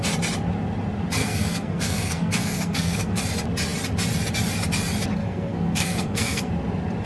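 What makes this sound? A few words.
spray can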